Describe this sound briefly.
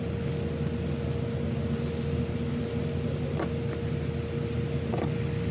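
Steady hum of an outdoor air-conditioner unit running, a constant mid tone over a low drone, with a few faint clicks.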